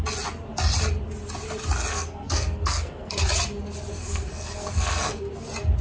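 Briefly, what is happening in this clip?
Metal spoon scraping and stirring a gritty sugar-and-Vaseline lip scrub on a steel plate, in many short, irregular rasping strokes.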